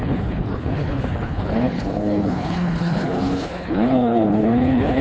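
Motocross dirt bike engine revving hard, its pitch rising and falling repeatedly with throttle and gear changes. About three and a half seconds in it briefly drops off, then climbs sharply again.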